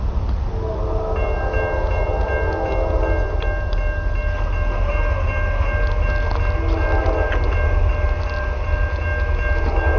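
Railroad crossing bell ringing steadily while the crossing gates lower, and falling silent just before the end as the gates come down. Under it a distant diesel locomotive horn sounds in long blasts for the approaching train, over a low rumble.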